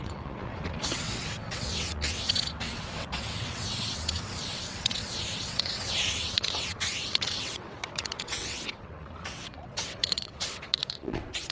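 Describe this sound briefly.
Aerosol spray paint can fitted with the wide-stroke BIG Shotty ULTRA cap, hissing in long strokes with short breaks between them as paint is laid onto a wall.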